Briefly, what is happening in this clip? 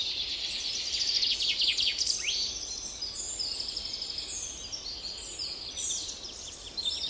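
Several songbirds singing and calling at once in a dawn chorus: overlapping chirps, fast trills and quick downward-sliding whistles, over a faint low background rumble.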